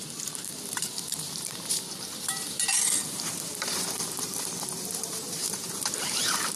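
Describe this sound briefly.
Small fire of dry twigs crackling faintly.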